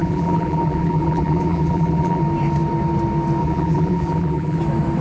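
Cabin noise inside an Airbus A320 taxiing after landing: the jet engines running at idle thrust as a steady drone with a few held tones.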